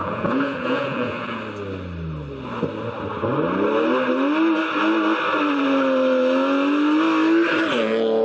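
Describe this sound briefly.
A rally-prepared BMW E36 320i's straight-six engine revving hard. The pitch climbs steadily through each gear and drops away on braking and downshifts, and the note jumps abruptly several times. There is tyre skidding on the gritty tarmac as the car slides through the corners.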